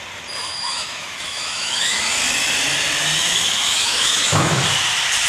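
Radio-controlled monster truck's motor whining, rising in pitch as it speeds up across the floor toward a jump ramp. A short thump near the end as it hits the ramp.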